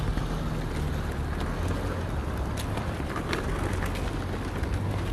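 Steady low rumble and hiss of outdoor street noise, with a few faint clicks scattered through it.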